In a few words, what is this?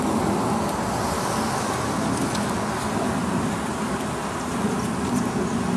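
bees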